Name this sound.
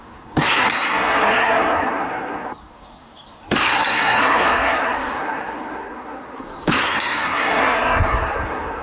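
gunshot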